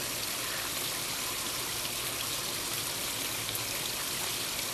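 Steady rush of running water, with a faint low hum underneath.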